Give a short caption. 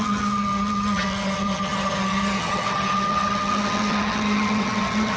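Yamaha KT100 two-stroke kart engine running hard at high revs in a race.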